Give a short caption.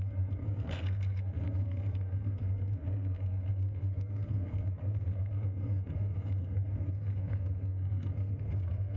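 Steady, loud low rumble of wind and road vibration on a seat-post-mounted camera of a moving bicycle, with a few small knocks.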